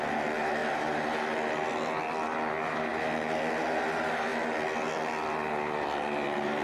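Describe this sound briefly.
Maruti car engines running at steady high revs while the cars circle the vertical wall of a well-of-death pit.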